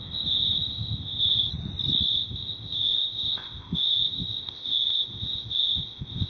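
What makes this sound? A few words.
insect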